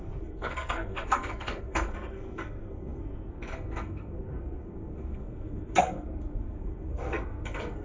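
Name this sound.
spanner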